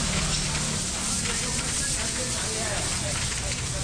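Steady rain: an even, crackling hiss that holds at one level throughout, with people's voices faintly behind it.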